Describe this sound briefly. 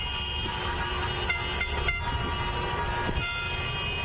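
Many car and truck horns honking over one another in a continuous stream as vehicles drive past, sounded in protest. Several held horn tones overlap, with a few brief breaks, over the low rumble of passing traffic.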